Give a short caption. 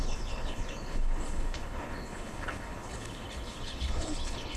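Birds chirping in the background with short repeated calls, over scattered light clinks and knocks as metal skewers are handled.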